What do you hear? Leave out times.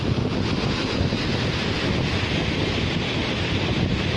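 Steady rush of water pouring over the rocks at Hogenakkal Falls on the Kaveri, with spray-laden wind buffeting the microphone.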